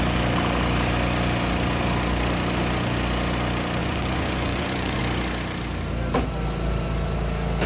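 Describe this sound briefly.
Engines running steadily, their note stepping up and down several times as load changes.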